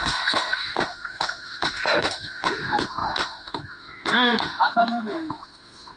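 A quick run of sharp cracks, about two a second, for the first three and a half seconds, then a man's loud, pitch-bending shouted calls as the bulls are urged on.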